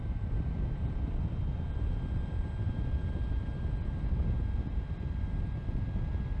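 Energica Eva Ribelle RS electric motorcycle under way: a heavy, steady wind rumble on the microphone, with a thin, steady high whine from the electric drive above it.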